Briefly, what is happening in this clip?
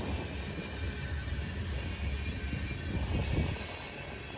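Freight train of covered hopper cars rolling past close by: a steady rumble of steel wheels on rail, with clacking as the wheels cross rail joints.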